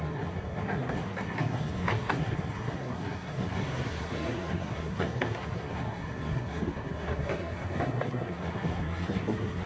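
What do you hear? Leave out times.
Tatra T3SU tram in motion: a steady low rumble of the wheels on the rails, with scattered clicks and knocks from the track.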